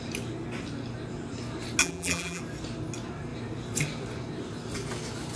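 Metal fork clinking against a plate as it picks meat off a fish head, four sharp separate clicks spread across a few seconds.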